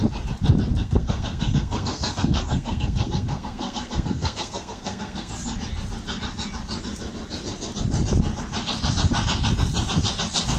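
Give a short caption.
A USATC S160 2-8-0 steam locomotive approaching under steam.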